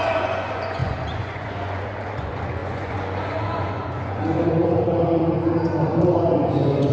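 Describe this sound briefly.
Basketball bouncing on a hardwood court during play in a large, echoing gym.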